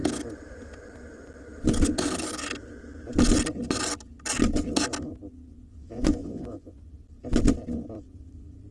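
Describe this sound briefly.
Birds moving about in a wooden nest box.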